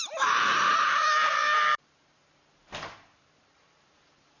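A squeaky dog toy squealing in one long, steady squeeze for about two seconds, then cutting off suddenly. About a second later comes a single short knock.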